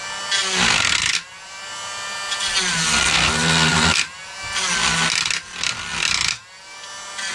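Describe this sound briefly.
Dremel rotary tool with a small shaping bit cutting through flexible magnetic sign material. Its high motor whine sags in pitch as the bit bites in and rises again as it frees up, again and again, in spurts broken by several brief pauses.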